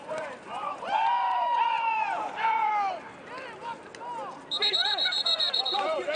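Men shouting from the sideline, then a referee's pea whistle blowing two long trilling blasts from about four and a half seconds in, signalling the play dead after the tackle.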